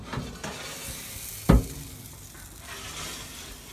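Meat sizzling on the hot grates of a Lonestar Grillz insulated cabinet smoker, a steady hiss, with a few knocks as the racks are handled, the loudest a heavy knock about one and a half seconds in.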